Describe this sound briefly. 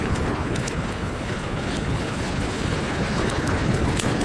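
Wood campfire in a metal fire stand crackling.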